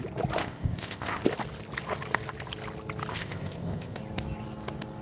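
A hooked pelengas (so-iuy mullet) splashing and thrashing in shallow water as it is dragged ashore, with irregular sharp slaps and clicks.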